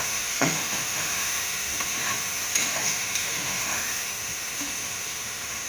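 Chopped mushrooms, tomatoes and onions sizzling in hot oil in an aluminium pressure cooker as a metal spatula stirs them, with a steady hiss and a few sharp scrapes of the spatula against the pot.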